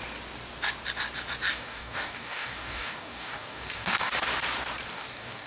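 Rear brake pads and hardware being handled against the caliper bracket: faint metal scraping and rubbing, then a quick run of sharp scratchy clicks starting about three and a half seconds in.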